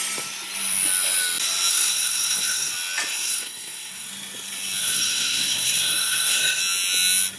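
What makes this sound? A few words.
bench grinder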